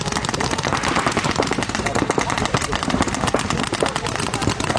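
Rapid paintball marker fire from several guns at once: sharp pops overlapping many times a second without a break, with players shouting.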